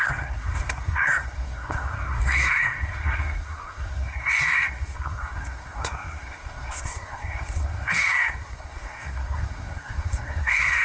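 Crow cawing four times, two to four seconds apart, each call harsh and about half a second long, with a few fainter calls between. A steady low wind rumble on the microphone runs underneath.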